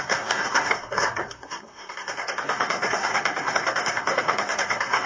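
Hand winch hauling a wooden bucket up a timbered mine shaft on its rope, with rapid, even clicking from the winding gear that grows steadier and louder about halfway through.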